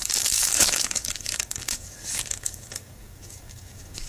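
Foil Yu-Gi-Oh! booster pack wrapper crinkling as it is torn open, loudest in the first second, then thinning to a few scattered crackles. A single sharp click near the end.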